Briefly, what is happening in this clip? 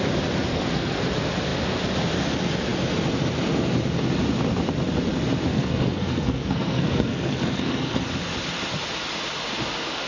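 Automatic car wash machinery working over a car, heard from inside the cabin.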